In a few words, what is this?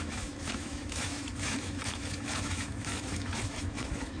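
metal rods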